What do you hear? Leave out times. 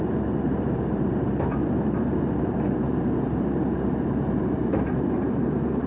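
Komatsu WB146 backhoe's 4.5-litre four-cylinder turbo diesel running steadily while the backhoe boom and bucket are worked.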